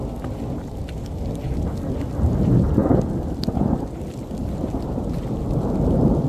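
Thunder rumbling, swelling to its loudest about two and a half seconds in and then rolling on more softly.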